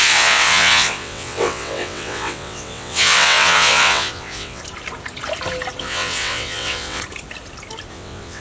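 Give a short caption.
Water splashing and pouring off a whole plucked duck as it is rinsed in a metal basin.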